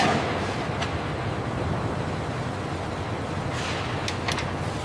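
Steady low industrial hum and hiss of a factory floor. A sharp, ringing metal clank comes just after the start, and a few light metallic clicks come about four seconds in.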